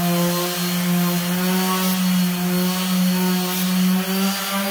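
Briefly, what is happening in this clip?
Makita random orbital sander running steadily, its disc sanding the factory finish off a veneered wooden table top. A steady motor hum whose pitch wavers slightly.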